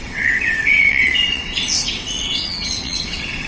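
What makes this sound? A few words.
bird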